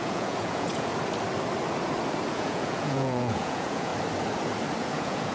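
Mountain stream water rushing steadily right beside the microphone. A man's short voiced sound comes about three seconds in.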